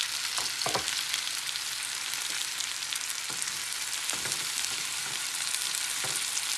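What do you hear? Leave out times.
Chicken pieces and potato strips sizzling in an open frying pan.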